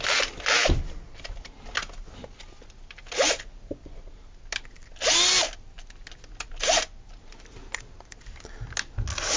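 Cordless drill run in about five short trigger bursts, its motor whirring up and falling away each time, the longest about half a second near the middle: drilling a pilot hole into a piano's soundboard rib.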